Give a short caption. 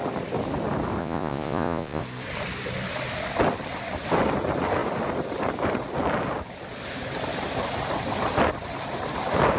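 Small boat under way on a river: wind buffeting the microphone in irregular gusts and water rushing and splashing along the hull.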